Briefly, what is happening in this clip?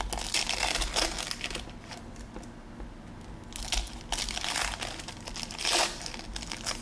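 Foil wrappers of baseball card packs crinkling and tearing as packs are opened, with cards rustling as they are handled, in irregular bursts with short pauses between.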